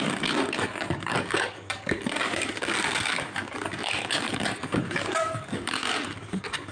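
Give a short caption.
Hands rubbing and squeezing inflated latex twisting balloons, making irregular rubbing and scraping noises of fingers on the rubber.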